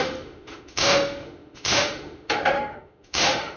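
Dan Wesson 6-inch CO2 air revolver fired five times in quick succession, shots roughly a second apart, each a sharp pop with a short decaying tail. The cylinder is loaded with a mix of .177 steel BB shells and pellet shells, and it fires both.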